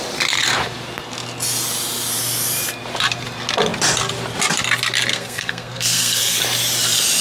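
Aerosol can of copper-zinc weld-through primer spraying in short hissing bursts, with small clicks and knocks of handling in between.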